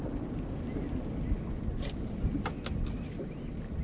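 Wind buffeting the microphone in a low, steady rumble, with a few sharp clicks about two to three seconds in.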